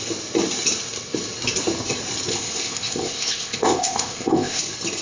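A utensil scraping and knocking against a metal pan while whole spices (coriander, fennel and poppy seeds, with cashew and cardamom) are stirred in hot oil, over a steady sizzle. There is a sharp knock about three and a half seconds in.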